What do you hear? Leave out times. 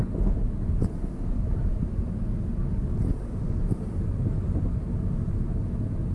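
Steady low rumble of a car driving, heard from inside the cabin: engine and tyre noise.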